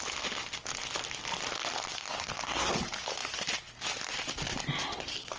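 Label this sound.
plastic bag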